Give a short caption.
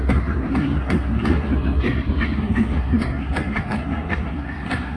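Pakistan Railways diesel locomotive approaching.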